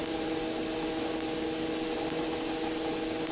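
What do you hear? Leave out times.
Helicopter cabin noise in steady low flight: a constant engine and rotor drone of several even hum tones over airflow hiss.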